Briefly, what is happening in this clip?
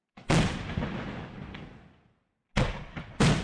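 Aerial firework shells bursting.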